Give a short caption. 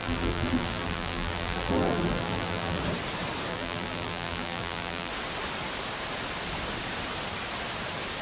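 Thunderstorm.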